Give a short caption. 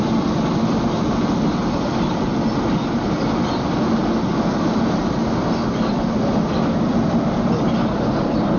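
Inside a moving intercity coach: steady, loud engine and road noise with a constant low hum.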